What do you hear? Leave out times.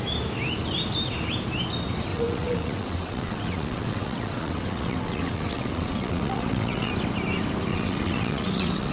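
Small birds chirping.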